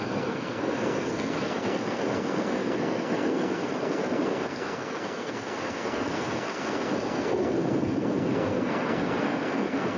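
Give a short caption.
Steady rain falling on a paved courtyard and its potted plants: a continuous dense hiss that swells gently a few times.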